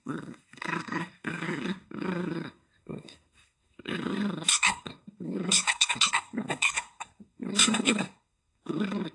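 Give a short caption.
Yorkshire terrier play-growling in repeated bouts while tugging at a plush toy.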